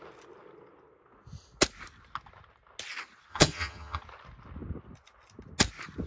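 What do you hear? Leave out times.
A quiet-firing gun.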